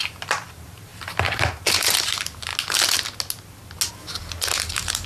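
Packaging crinkling and rustling in irregular crackly bursts as a parcel is unwrapped and its contents handled, busiest about one and a half to two and a half seconds in.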